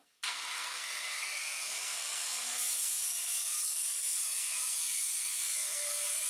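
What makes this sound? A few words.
angle grinder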